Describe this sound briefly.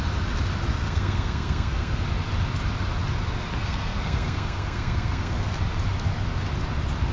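Road traffic on a wet city street: a steady low rumble.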